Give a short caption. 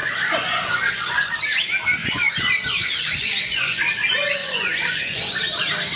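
White-rumped shama singing, a rapid stream of varied whistles and chattering notes, overlapping with the calls of many other caged songbirds in a dense, continuous chorus.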